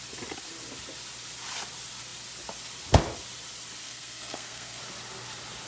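Chicken frying in a pan, a steady sizzle, with one sharp knock about three seconds in and a few faint clicks.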